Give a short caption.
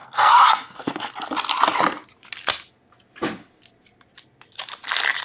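Plastic shrink-wrap and card-pack wrappers crinkling and tearing as a sealed box of hockey cards is slit open, unwrapped and its packs ripped open: a run of irregular crackling and ripping bursts with short pauses between.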